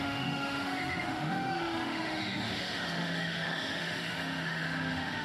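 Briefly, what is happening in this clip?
Holden VS Commodore V8 doing a burnout: the engine is held at high revs, rising and falling, over a continuous squeal of spinning tyres.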